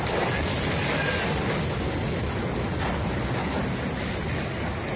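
Loud, steady low rumble of the MSC Opera cruise ship bearing down on the quay out of control, mixed with wind buffeting the phone's microphone.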